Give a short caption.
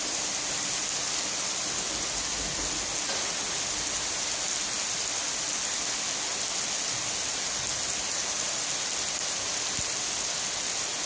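Steady rain falling on a wet asphalt road and pavement, an even hiss of drops on the wet surface.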